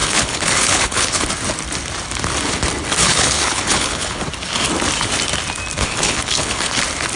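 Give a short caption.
Dry leaf litter and twigs rustling and crackling as hands dig into the forest floor and pull plants out of the soil.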